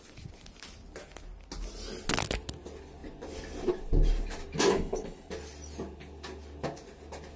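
Door and phone handling noise: sharp clicks about two seconds in and a cluster of knocks and bumps around three and a half to four and a half seconds in, then a faint low steady hum.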